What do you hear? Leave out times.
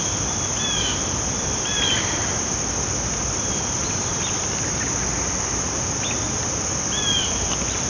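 Steady high, shrill insect chorus of summer crickets or cicadas, unbroken throughout. Over it come a few short, high chirps.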